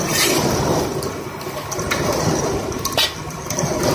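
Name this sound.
industrial machinery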